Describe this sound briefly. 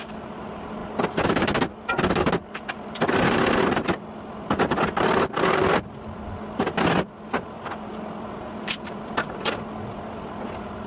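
MIG welder tacking sheet steel on a rusted truck fender.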